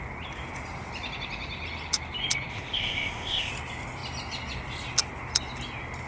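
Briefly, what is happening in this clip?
Small birds chirping here and there over a faint steady background, with scattered sharp clicks.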